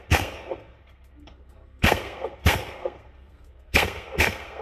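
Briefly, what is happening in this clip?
Pistol shots fired in pairs: four double-taps.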